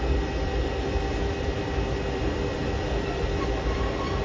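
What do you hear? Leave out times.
Vintage ÖBB class 4061 electric railcar rolling slowly past a standing electric locomotive, with a steady electric hum.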